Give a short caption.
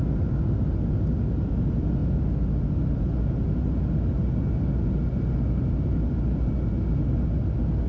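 Airliner cabin noise at a window seat on approach: a steady rumble of engines and airflow.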